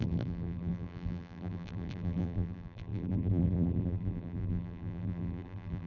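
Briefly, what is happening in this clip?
Wind rumbling on the microphone in an open fishing boat, with scattered clicks and knocks from handling a spinning rod and reel.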